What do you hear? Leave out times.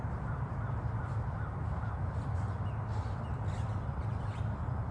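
Birds calling in the distance, short wavering calls over a steady low rumble.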